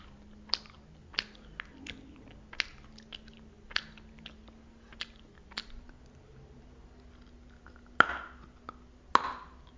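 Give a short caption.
Close-miked crunching and chewing of a hard, brittle piece of clay.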